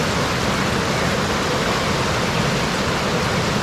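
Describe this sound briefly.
Steady rush of flowing river water.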